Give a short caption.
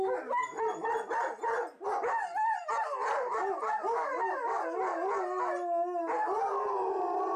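Two dogs howling together, a Bernese mountain dog/shepherd mix among them. One holds a steady howl.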